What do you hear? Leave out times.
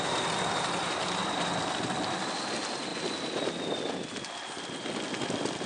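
Heavy off-road truck driving through mud and standing water.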